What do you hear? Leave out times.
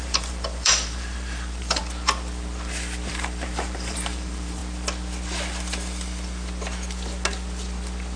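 About ten sharp metallic clicks and taps, spaced irregularly, from hand tools and parts being worked at the serpentine belt tensioner of a stopped engine. Under them runs a steady low hum.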